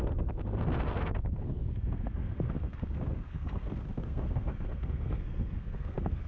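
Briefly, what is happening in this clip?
Wind buffeting a microphone held outside a moving car's window, with the car's tyres crunching over a gravel road.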